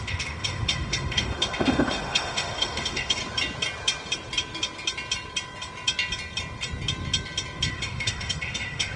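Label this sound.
crossing bell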